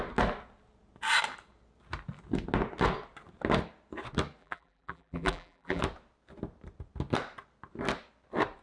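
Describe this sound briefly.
A chef's knife chopping a block of dark couverture chocolate on a cutting board.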